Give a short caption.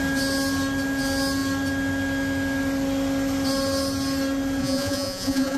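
CNC wood-carving router running, its spindle giving a steady high whine.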